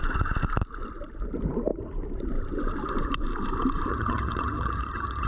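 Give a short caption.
Underwater sound heard through a submerged camera: a steady, muffled rush of moving water with a constant crackle of small clicks.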